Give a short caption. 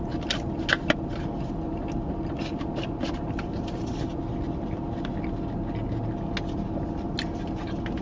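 Close-up eating sounds: chewing and mouth noises, with scattered clicks and scrapes of a plastic spoon and cup against a foil takeout bowl. A steady low hum runs underneath.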